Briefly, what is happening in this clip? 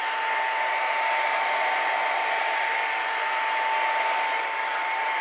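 Electric heat gun blowing steadily over wet acrylic pour paint to pop cells and air bubbles, its airflow carrying a steady whine.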